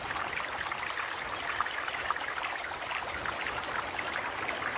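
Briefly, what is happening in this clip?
Mountain stream cascading over rocks in a small waterfall.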